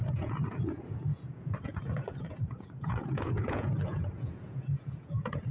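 Aerial fireworks bursting in rapid succession: a dense run of booms and crackles over a constant low rumble.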